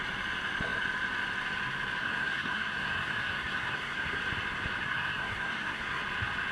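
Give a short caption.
A steady, unchanging whirring noise, concentrated in the mid-high range, with no voices.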